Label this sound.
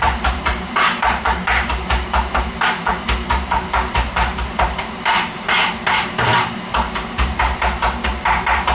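clicking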